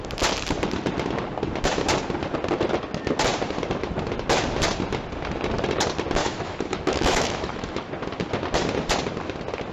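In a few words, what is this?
fireworks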